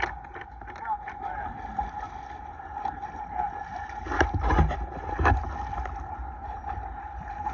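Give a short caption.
A boat on choppy open water: a steady engine whine over a low rumble.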